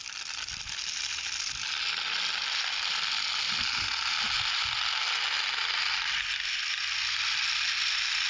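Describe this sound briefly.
Zipline trolley pulleys running along the steel cable.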